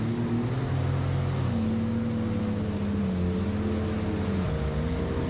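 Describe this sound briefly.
Jet ski engine running at speed while towing a tube, its pitch wavering slightly up and down. Under it is the rush of water spray from the wake and wind on the microphone.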